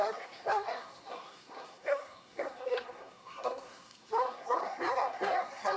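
Dogs barking: many short barks in quick succession, coming thicker and overlapping in the second half.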